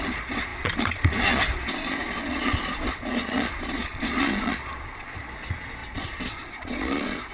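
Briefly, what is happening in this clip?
Enduro dirt bike engine heard from on board, its revs rising and falling as it is ridden over a rough, muddy trail, with clatter and sharp knocks from the bike.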